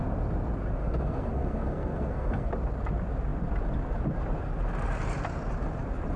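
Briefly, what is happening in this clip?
Car driving along: steady engine and road noise, heaviest in the low end, with a few sharp clicks and knocks scattered through it and two brief hissing swells early on.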